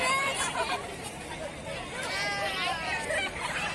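A group of young women talking, laughing and calling out over one another in excited, overlapping chatter.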